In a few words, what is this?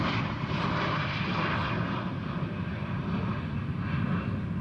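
jet aircraft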